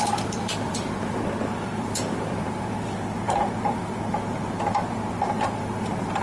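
Light, irregular clicks of the metal needles on a Silver Reed SK160 knitting machine's needle bed as hands hang marker yarn on them, coming in small clusters over a steady low hum.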